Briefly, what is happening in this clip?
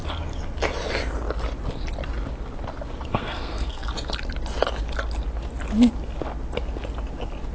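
Close-up chewing and biting of braised pork belly, with frequent small wet clicks and crunches from the mouth. A steady low hum runs underneath.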